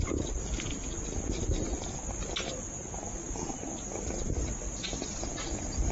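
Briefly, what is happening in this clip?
Tabby kitten purring close up while it nuzzles and licks at bare skin, with scattered faint clicks and rubbing.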